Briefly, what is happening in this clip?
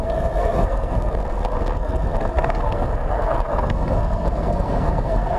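Steady rush of wind over a handlebar-mounted camera on a road bike descending at speed, with a deep rumble and the hum of tyres on asphalt. Now and then a faint click from a bump in the road.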